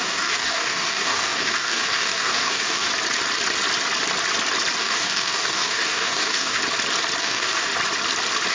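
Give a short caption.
Spring water falling in a thin stream into a small icy pool, splashing with a steady, even hiss.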